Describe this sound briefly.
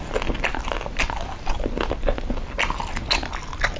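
Close-miked biting and chewing of a crisp fried kaolengmian (grilled cold-noodle sheet) topped with sesame.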